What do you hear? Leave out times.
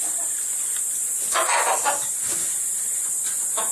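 Chickens clucking.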